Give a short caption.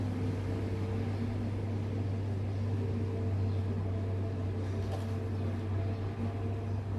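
Steady low machine hum with a light noisy hiss over it, unchanging throughout.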